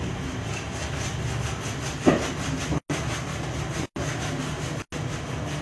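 Steady low background rumble with one sharp knock a little over two seconds in, and three brief cuts to total silence.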